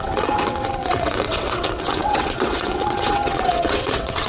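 Clear plastic toy wrapper crinkling and crackling as it is pulled out of a cardboard pack and handled, a steady run of small crackles.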